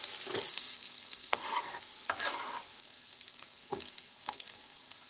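Chopped red and white onions hitting hot oil in a wide stainless-steel pot: a sizzle that starts suddenly and loudly, then slowly eases, with a few knocks and scrapes of a utensil stirring them in the pot.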